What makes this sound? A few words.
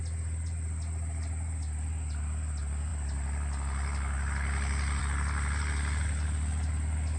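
engine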